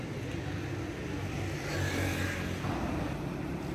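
Road traffic: motor vehicle engines running with a steady hum, the noise swelling for a moment about two seconds in.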